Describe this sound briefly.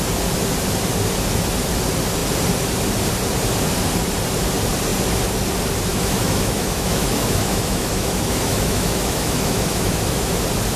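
Steady, loud rushing noise of forge-shop machinery with a constant hum, unchanging while the forging press squeezes the hot steel sample flat.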